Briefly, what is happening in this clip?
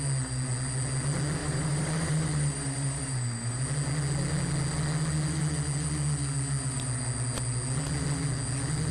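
A small electric quadcopter's motors and propellers whirring steadily in flight.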